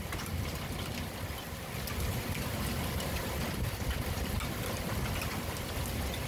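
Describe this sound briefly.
Steady heavy rain during a thunderstorm, with scattered sharp ticks of drops striking nearby surfaces over a low rumble.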